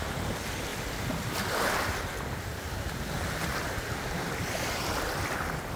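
Small waves washing in and out over a pebble-and-shell shore, the wash swelling and fading several times, with a low rumble of wind buffeting the microphone.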